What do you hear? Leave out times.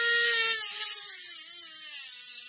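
Dremel rotary tool with a thin cut-off wheel running as a high whine, cutting metal.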